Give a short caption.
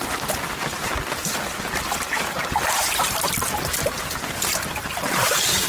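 Water splashing and sloshing in a plastic tub as a two-year-old Kohaku koi is handled by hand in it, in irregular bursts.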